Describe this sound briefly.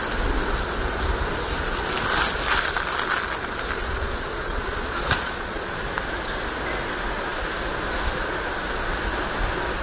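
Steady rushing background noise with a low rumble, broken by a few short clicks or rustles.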